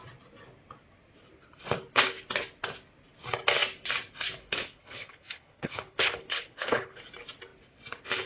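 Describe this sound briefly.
A deck of tarot cards being shuffled by hand.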